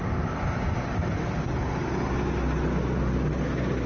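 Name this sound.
vehicle engine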